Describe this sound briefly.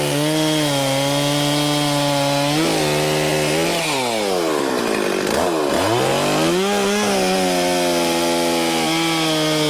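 Two-stroke gas chainsaw running at high revs while bucking firewood rounds, its pitch wobbling as the chain loads in the cut.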